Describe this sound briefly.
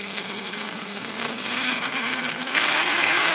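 High-voltage arc from an inverter-driven flyback transformer, buzzing and hissing continuously as it plays onto a neodymium magnet.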